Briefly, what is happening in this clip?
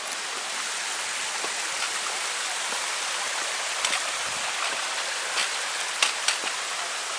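Steady high hiss of tropical rainforest ambience.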